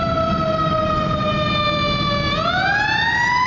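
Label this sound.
siren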